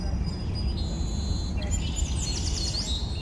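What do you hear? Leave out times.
Outdoor ambience of several songbirds singing and chirping over a steady low rumble.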